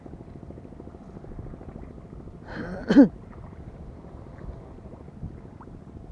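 Steady wind and sea noise on the microphone with a faint steady hum underneath. About two and a half seconds in comes one brief, loud sound that falls in pitch.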